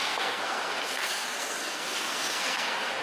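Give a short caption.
Ice hockey play: skate blades scraping and carving on the ice under a steady hiss, with a few sharp clacks of sticks and puck scattered through it.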